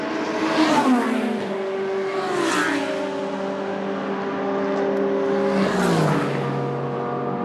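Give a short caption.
Endurance race cars passing at speed one after another, about five loud fly-bys. Each engine note drops sharply in pitch as the car goes by, over the steady engine sound of other cars on the circuit.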